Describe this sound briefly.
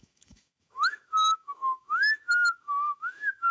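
Alarm going off as a high whistling tune.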